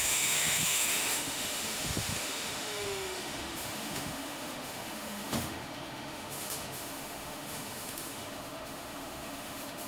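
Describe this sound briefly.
A steady engine-like machine hum runs throughout.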